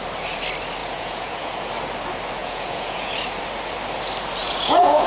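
Outdoor garden ambience: a steady, even background hiss with faint bird calls. A brief pitched call sounds about four and a half seconds in.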